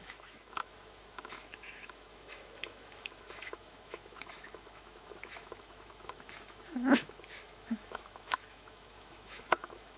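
18-day-old rough collie puppies giving a few short squeaks and whimpers, the loudest about seven seconds in, among scattered sharp clicks and rustles.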